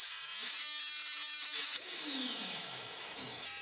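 Brushless outrunner motor, 1000Kv, spinning with no propeller under its ESC, giving a loud high steady whine that climbs slightly, then spinning down with a falling whine about halfway through as the throttle comes off. Near the end, a short burst of high beeping.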